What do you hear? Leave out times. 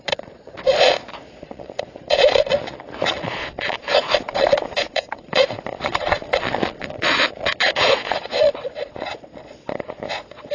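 Irregular rustling and scraping close to the microphone, in uneven bursts with sharp clicks: handling noise from a body-worn camera moving among bankside grass and gear.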